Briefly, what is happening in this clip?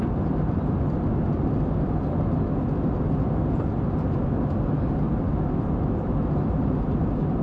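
Steady in-flight cabin noise of an Airbus A220 heard from a window seat by the wing. It is the drone of its Pratt & Whitney PW1500G geared turbofan engines and the airflow, a dense low noise with a few faint steady tones above it.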